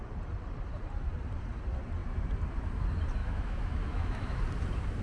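Steady low rumble of road and wind noise from a moving car, growing a little louder over the first couple of seconds.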